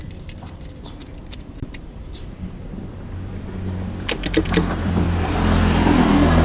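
Light metallic clicks and taps as a thin tool probes the selector mechanism, then a passing motor vehicle's engine hum swells about three and a half seconds in, becomes the loudest sound, and fades near the end.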